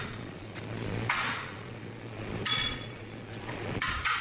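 Steel épée blades striking and scraping against each other in several quick clashes about a second or so apart, a few bunched together near the end, some leaving a brief metallic ring. A low steady hum runs underneath.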